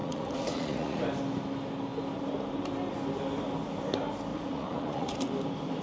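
Room tone in a diner: a steady low machine hum, with a few faint clicks and taps from the table.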